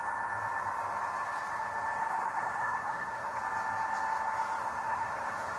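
Model diesel locomotives running on a layout: a steady, even hum with a few fixed tones that holds without change.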